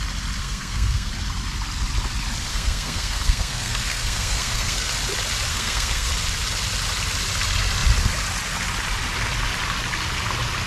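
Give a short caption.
Water from a fountain's jets splashing into its basin.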